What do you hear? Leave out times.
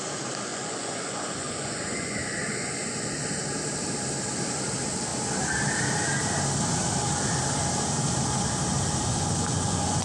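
Steady ambient background noise with no clear tones.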